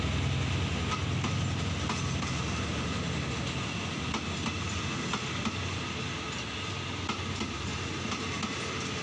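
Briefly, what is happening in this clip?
Hitachi diesel-electric locomotive 4509 pulling a passenger train out of a station.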